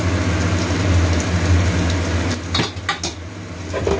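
Chopped onion frying in oil in a wok, sizzling over a steady low hum from the induction cooker. A few quick clattering knocks against the pan come a little before the end.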